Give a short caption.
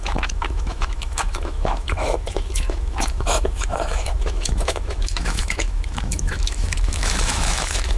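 Close-miked eating with no talk: biting and chewing a crispy layered flatbread, full of crunches, crackles and wet mouth clicks.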